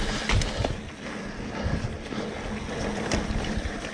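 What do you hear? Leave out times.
Mountain bike being ridden along a rooty dirt trail: tires rumbling and the bike rattling over bumps, with irregular knocks and wind buffeting the microphone.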